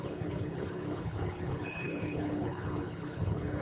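A multimeter's continuity beeper gives one short high beep about halfway through as its probe is touched to the pins of a phone's display connector, over a steady background hum.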